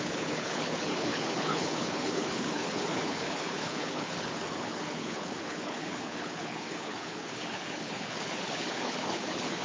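Steady rush of ocean surf breaking along a sandy beach, an even wash of noise without distinct events.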